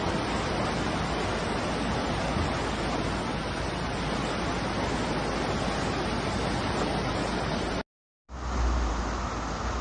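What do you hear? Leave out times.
Floodwater rushing and pouring down stairs: a loud, steady rush of water, heard in several pieces.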